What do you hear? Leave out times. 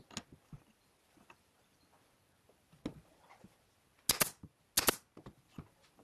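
Pneumatic nail gun firing brads into small wooden strips.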